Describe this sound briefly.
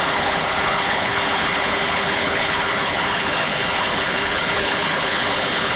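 TOS Hostivar 2Ud 1000 cylindrical grinder running: the grinding wheel and the work head's four-jaw chuck spinning with coolant pouring, a steady machine hum with one constant tone. The wheel is grinding a small steel part held in the chuck.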